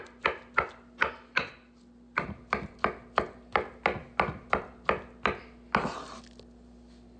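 Chef's knife chopping diced avocado on a wooden cutting board: quick, even chops about three to four a second, with a short pause about one and a half seconds in. A brief louder scrape comes about five and a half seconds in, after which only a faint steady hum remains.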